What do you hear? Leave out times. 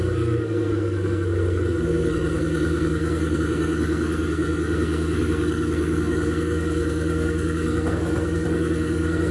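Ford Mustang GT's 4.6-litre three-valve V8 exhaust.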